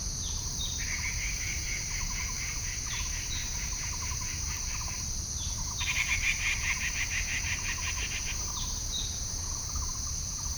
沙坑農路, Hengshan Township - birds sound
birds sound, Morning in the mountains, Insects sound, Binaural recordings, Sony PCM D100+ Soundman OKM II